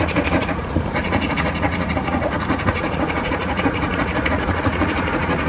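A coin scratching the coating off an OLG Payline scratch-off lottery ticket in rapid back-and-forth strokes, with a short pause about half a second in.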